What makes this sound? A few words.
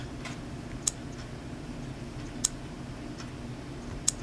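ticks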